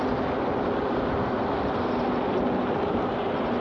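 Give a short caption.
Steady wind rush and road noise from a Super73 electric bike riding at speed, heard from a handlebar-mounted camera, with a low hum that comes and goes.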